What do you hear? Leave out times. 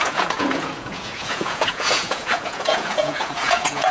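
Spoons and cutlery clinking against metal mess tins and dishes: a run of small, irregular clicks and clatter.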